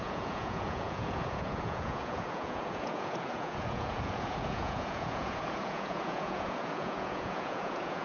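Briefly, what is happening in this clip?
Shallow rocky river running over stones and boulders: a steady, even rushing of water.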